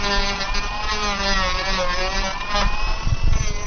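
A small handheld power tool running steadily, its motor pitch wavering slightly as the load changes.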